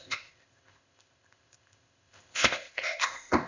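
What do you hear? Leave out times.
Cordless drill backing screws out of the steel access cover on a mini excavator's track frame.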